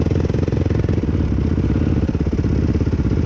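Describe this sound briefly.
ATV engine running while being ridden, its pitch rising and falling with the throttle.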